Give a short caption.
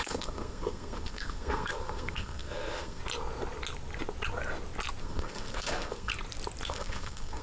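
Close-miked chewing and biting of rice and meat curry, with crisp crunches from bites of raw red onion.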